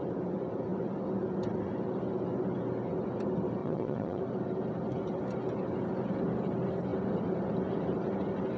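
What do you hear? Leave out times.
Dump truck's engine and road noise, a steady unbroken drone while driving.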